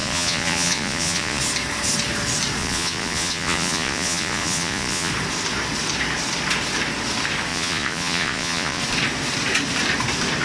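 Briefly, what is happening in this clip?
SPM DM780 automatic film laminator running in production, feeding and transporting sheets: a steady mechanical clatter with fast, even clicking and a faint tone that comes and goes.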